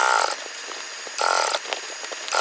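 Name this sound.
sewing machine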